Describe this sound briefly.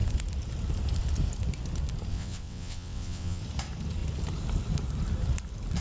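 Wood fire crackling in a fireplace: irregular sharp pops and snaps over a steady low rumble.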